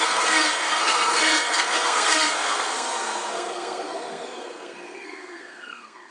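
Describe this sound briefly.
Electric hand planer running and cutting along a maple cue shaft blank: a motor whine under a rough cutting noise.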